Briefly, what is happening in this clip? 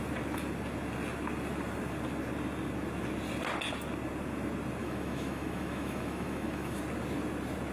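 Steady low background hum, broken by two sharp clicks.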